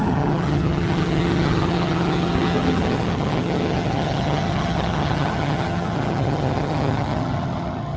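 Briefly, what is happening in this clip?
Drift cars sliding with tyre squeal and skidding, their engines revving up and down.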